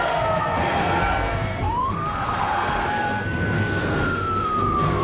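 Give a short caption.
Police car siren wailing: its pitch rises, falls slowly.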